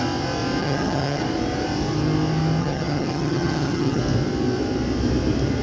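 Keio 8000 series electric train's VVVF inverter and traction motors heard from directly above the inverter while running. Several whining tones rise slowly in pitch as the train gathers speed, over a steady low rumble.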